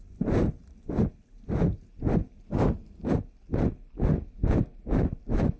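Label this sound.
rubbing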